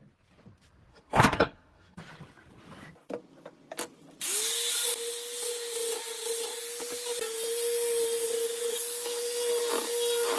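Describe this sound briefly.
A few wooden knocks and clunks.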